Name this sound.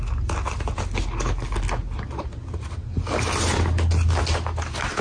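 paper money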